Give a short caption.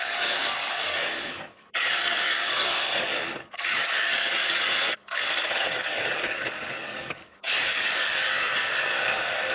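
Gouge cutting into the inside of a spinning ash bowl on a wood lathe, hollowing it down toward the wall thickness.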